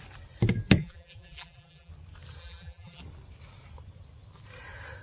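Two sharp knocks close together about half a second in, then a faint steady high trill of crickets, with quiet handling of a plastic-wrapped ham being cut and pulled open.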